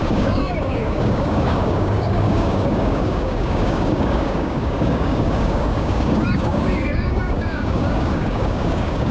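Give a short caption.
Norfolk Southern freight train of autorack cars rolling past close by at speed: a loud, steady rumble and clatter of steel wheels on rail, with a few brief squeals.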